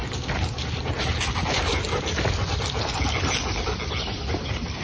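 A German shepherd dog panting, faintly.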